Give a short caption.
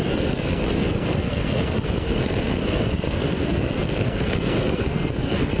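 Steady wind rush on the mount camera's microphone of a motorcycle cruising at road speed, with the bike's engine and tyre noise underneath.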